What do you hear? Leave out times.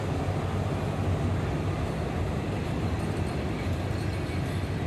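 Diesel-electric train pulling out at low speed.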